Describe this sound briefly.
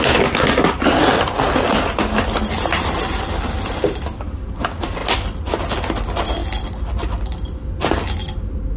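A coffee-bean bag crinkling as it is opened and handled, and whole coffee beans clattering into a small ceramic bowl.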